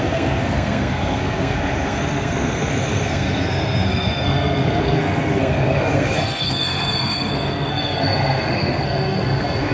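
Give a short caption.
Freight train of autorack cars rolling past close by, a steady loud rumble of wheels on rail, with short high-pitched wheel squeals now and then.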